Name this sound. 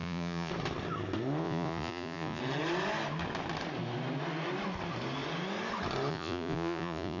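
rally car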